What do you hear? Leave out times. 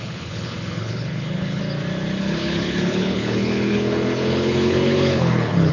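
A motor vehicle's engine pulling away and speeding up, its pitch rising steadily.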